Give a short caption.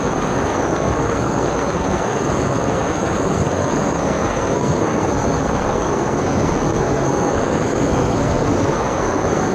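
Motor and propeller of an FPV model aircraft in flight, heard through its onboard camera: a high whine that wavers slightly in pitch over a steady rush of air.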